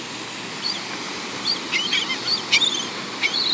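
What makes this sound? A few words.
gull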